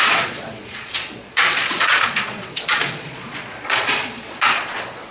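Carrom striker flicked across a wooden carrom board, clacking into the carrom men. A string of sharp clicks and knocks follows as pieces hit each other and the board's wooden frame.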